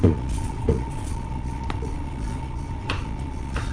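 Plastic rice paddle scooping cooked rice in a plastic food container, with a few short soft knocks and scrapes of the paddle against the container.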